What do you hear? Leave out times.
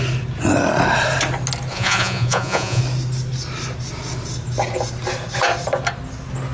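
Small Tecumseh engine of a Craftsman Eager 1 edger being cranked over by its recoil starter with the spark plug out and grounded for a spark test.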